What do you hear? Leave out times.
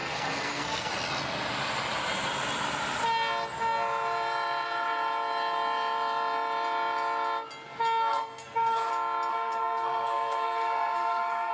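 EMD GP10 diesel locomotive's multi-note air horn sounding the grade-crossing signal in a series of long blasts broken by two short ones.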